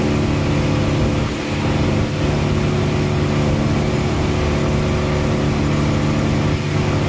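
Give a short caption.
A passenger boat's engine running steadily at an even pitch, under a constant hiss.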